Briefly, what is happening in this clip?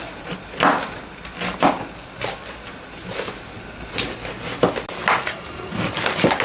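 Kitchen knife knocking on a wooden cutting board as peeled onions are cut, in a string of irregular sharp knocks.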